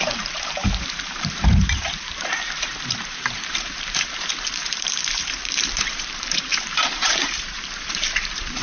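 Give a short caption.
Water trickling and sloshing.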